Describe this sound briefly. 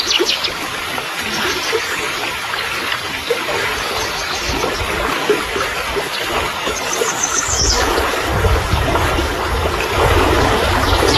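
Steady rush of a fast river current.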